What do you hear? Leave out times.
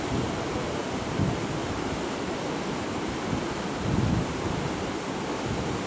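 Wind buffeting the camera microphone.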